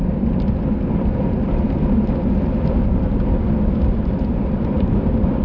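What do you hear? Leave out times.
Steady wind rush and rolling road noise on a bicycle rider's camera microphone at race speed, with a faint steady hum.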